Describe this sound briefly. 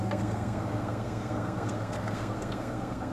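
Steady low electrical hum from aquarium equipment, a constant drone with a few faint clicks over it.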